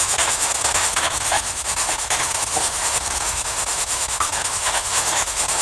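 Loud, steady static hiss that flickers rapidly, over a low steady hum.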